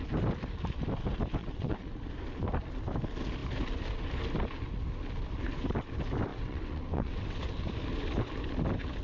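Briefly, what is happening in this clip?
Wind buffeting the microphone of a bike-mounted action camera as a mountain bike rides over rough ground, with frequent rattles and knocks from the bike throughout.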